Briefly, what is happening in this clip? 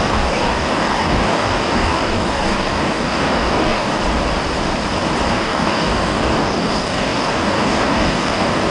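Heavy rain pouring down steadily during a thunderstorm.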